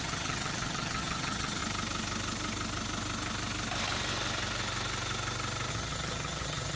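Mitsubishi Jeep engine idling steadily with an even, rapid pulsing, and one short sharp click a little past halfway.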